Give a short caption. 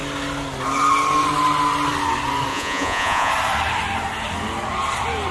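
Drift cars on a race circuit, engines running hard and tyres squealing as they slide through a corner.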